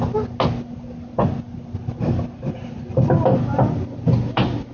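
A series of sharp clicks and knocks as a small lidded box is handled on a wooden shelf, its lid opened and knocked shut, with a steady low hum underneath.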